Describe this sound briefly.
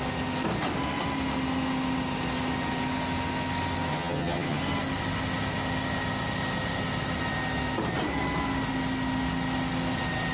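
Heavy diesel engines of a concrete pump and truck mixer running steadily during a concrete pour.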